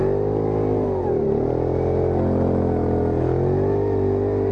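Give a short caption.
Can-Am ATV engine revving up and falling back over and over.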